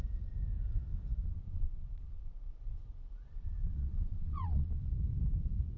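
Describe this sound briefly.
Wind rumbling on the microphone, with high whistled calls over it.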